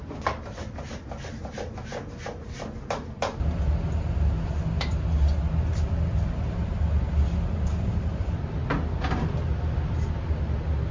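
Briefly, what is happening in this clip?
Ramen kitchen work sounds: a quick run of light clicks and knocks of utensils and cookware.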